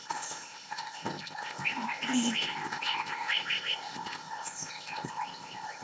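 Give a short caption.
Birds chirping.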